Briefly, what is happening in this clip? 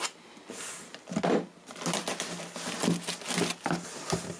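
A cardboard monitor box being unpacked by hand: irregular rustling, scraping and tearing of tape and cardboard flaps.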